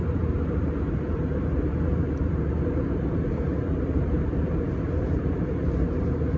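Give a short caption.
Steady low drone of an Airbus A321 airliner's cabin in cruise flight: engine and slipstream noise heard from inside the cabin.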